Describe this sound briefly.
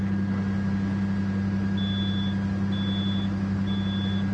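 Steady diesel engine drone of a slow-moving wheel loader and dump truck.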